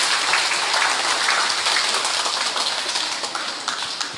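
Crowd applauding: a dense patter of many hands clapping that dies away near the end.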